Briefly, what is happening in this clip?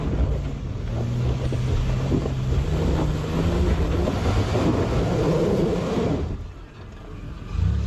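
Toyota 4x4's engine working hard up a steep dirt climb, its revs rising and falling as the driver works the throttle.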